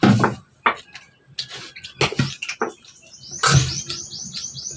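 Spoon clicking and scraping on a plate, with chewing, as a meal of rice and chicken is eaten. From about three and a half seconds in, a bird chirps rapidly, about five short high chirps a second.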